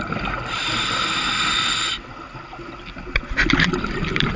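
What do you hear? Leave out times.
Scuba regulator breathing underwater.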